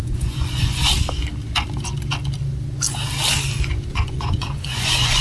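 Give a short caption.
Baitcasting fishing reel being cranked on a retrieve: the gears turning with small clicks and scrapes, over a steady low hum.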